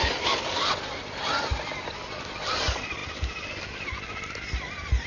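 Footsteps on a dirt trail, irregular dull thuds with a little scuffing, and from about halfway through the faint, wavering whine of RC crawler trucks' small electric motors.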